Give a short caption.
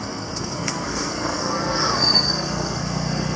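A motor engine running.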